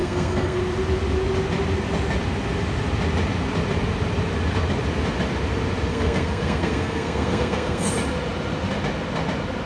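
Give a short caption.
Electric passenger trains running on the elevated line.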